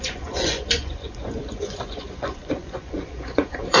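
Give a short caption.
Close-up mukbang eating sounds: chewing and mouth clicks while eating rice and pork with spoons.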